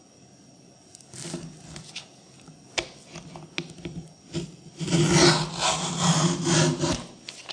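Vegetable peeler scraping the rind off a winter melon: a few short strokes, a sharp click about three seconds in, then one longer scrape of about two seconds, the loudest of them.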